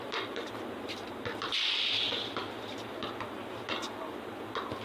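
Scattered sharp knocks of a basketball and sneakers on an outdoor hard court, with a short rattling hiss about one and a half seconds in.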